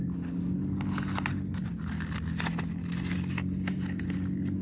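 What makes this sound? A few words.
paper packaging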